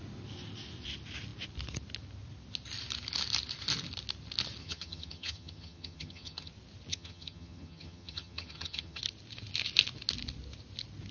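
Thin clear plastic bag of foam earplugs crinkling and crackling as it is squeezed and handled, in irregular bursts that are busiest about three and a half seconds in and again around nine and a half seconds in.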